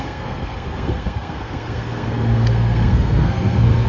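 CrossCountry Class 220 Voyager diesel multiple unit arriving slowly at the platform, its underfloor Cummins diesel engines humming steadily. The hum grows louder about two seconds in as the train draws closer.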